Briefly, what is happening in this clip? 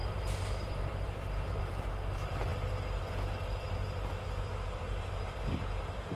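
Freight train cars rolling slowly past with a steady low rumble and a thin, steady squeal from the wheels and brakes as the train slows toward a stop.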